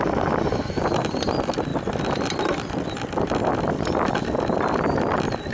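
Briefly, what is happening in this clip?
Azonic B-52 full-suspension mountain bike ridden along a paved street: tyre and road noise, wind buffeting the frame-mounted camera's microphone, and scattered clicks and rattles from the bike.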